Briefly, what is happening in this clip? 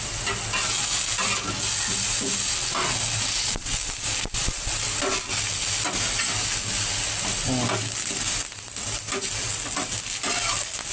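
Eggplants grilling over a wood fire: a steady sizzling hiss with frequent irregular crackles and pops.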